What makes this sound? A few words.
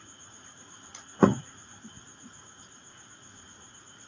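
circuit breaker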